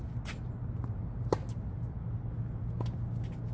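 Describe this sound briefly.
Tennis rally on a hard court.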